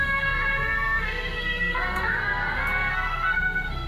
車路頭街, Sanchong Dist., New Taipei City - Traditional temple festivals